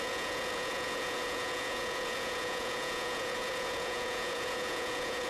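Search-and-rescue helicopter in flight: a loud, steady rush of rotor and engine noise with a constant whine and several even overtones above it.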